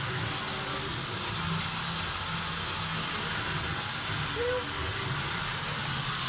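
Steady hissing background noise over a low rumble, with one faint short high call about two-thirds of the way through.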